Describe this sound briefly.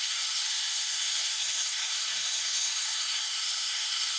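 Low-speed dental contra-angle handpiece spinning a size 6 Peeso reamer, drilling steadily into a tooth's root canal to clear out gutta-percha and widen the post space.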